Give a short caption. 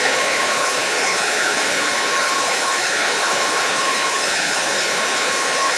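Handheld hair dryer with a comb attachment blowing steadily, a high motor whine held over the rush of air.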